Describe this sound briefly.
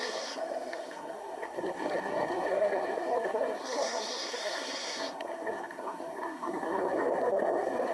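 Scuba diver breathing through a regulator underwater.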